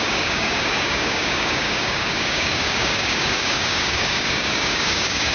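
Storm of strong wind and heavy rain: a steady rushing noise with no let-up.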